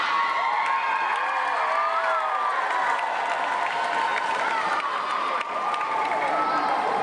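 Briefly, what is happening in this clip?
Many young girls' voices shouting and cheering together, high and overlapping, with rising and falling squeals.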